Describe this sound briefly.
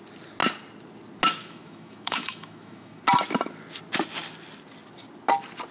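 Wooden baton striking the spine of a Schrade SCHF1 fixed-blade knife to drive it down through a board and split it.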